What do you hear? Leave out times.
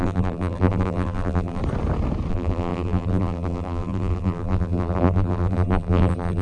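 Wind buffeting the microphone: a loud, steady low rumble with a gusty flutter.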